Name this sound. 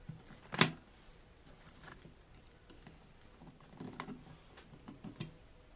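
aluminium duct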